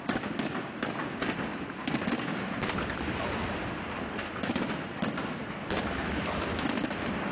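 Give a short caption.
Aerial fireworks display.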